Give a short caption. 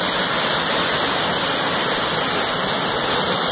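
Tall waterfall spilling down a steep rock face: a steady rush of falling water with a bright hiss, unchanging throughout.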